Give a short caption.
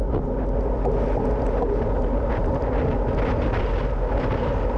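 Wind rushing over an action camera's microphone on a road bike descending at speed: a loud, steady, heavy rumble.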